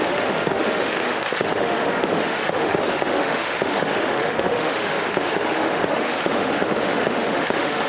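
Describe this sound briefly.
Firework cakes (multi-shot batteries) firing as a display: a dense, unbroken barrage of pops, bangs and crackle in quick succession, at an even loudness throughout.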